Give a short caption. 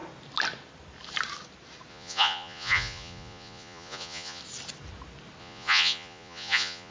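Fingers squeezing and kneading a soft, liquid-filled jelly squishy ball, giving irregular soft squelches and sticky clicks close to the microphone.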